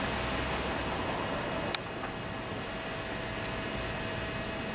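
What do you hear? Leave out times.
Southeastern Class 375 Electrostar electric multiple unit pulling away, with a steady whine over rolling noise.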